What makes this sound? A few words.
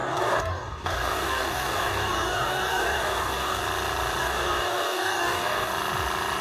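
toy motor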